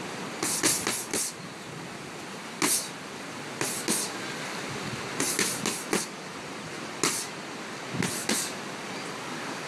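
Boxing gloves punching curved focus pads held by a trainer: sharp slapping hits in quick combinations of two to four, with short pauses between them.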